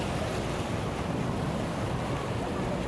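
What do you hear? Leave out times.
Steady rushing outdoor noise with wind buffeting the microphone over a low city-and-river rumble.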